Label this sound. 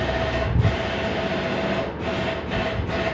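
impact wrench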